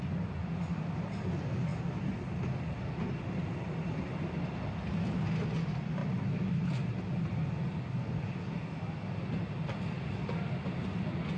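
Open-carriage narrow-gauge cave train running along its track, a steady low rumble of wheels on rails with a few faint clicks.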